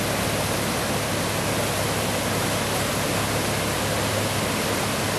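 Floodwater rushing over a low-water river crossing: a steady, even roar of running water.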